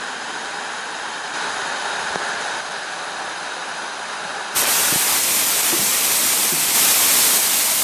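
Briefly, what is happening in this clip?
Waterfall, a steady rush of falling water that jumps abruptly in level several times.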